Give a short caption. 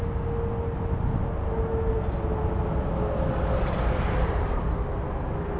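Wind rushing over the microphone and tyre noise from a bicycle riding along a paved trail, with a faint steady hum that sinks slightly in pitch.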